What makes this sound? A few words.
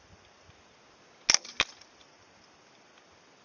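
air rifle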